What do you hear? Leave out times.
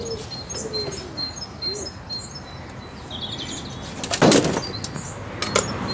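Outdoor birdsong: small birds chirping.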